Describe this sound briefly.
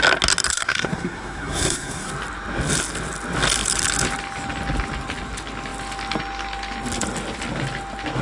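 Vacuum cleaner running with a crevice tool on carpet, a steady motor whine under repeated bursts of crackling and rattling as fluff and small debris are sucked up the wand.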